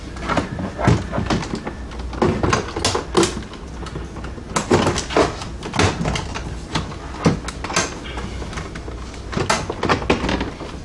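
Plastic center console of a 2006 Ford Mustang being worked loose by hand and lifted out: an irregular run of clicks, knocks and plastic rattles as its clips give.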